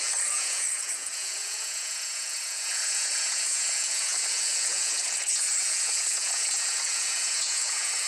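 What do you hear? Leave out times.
A car tyre rolling slowly over rows of small objects (coloured glass light bulbs, squishy rubber toys, ceramic plates) and crushing them, with crunching and cracking throughout.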